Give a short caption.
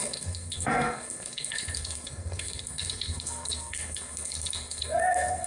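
Batter-coated eggplant slices frying in hot oil in a wok: a steady crackling sizzle. A few short sliding tones sound behind it.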